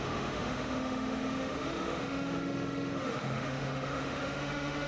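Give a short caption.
A 6.2-litre LS3 V8 with a VCM 532 cam, swapped into a Toyota 80 Series Land Cruiser, running under load on a chassis dyno.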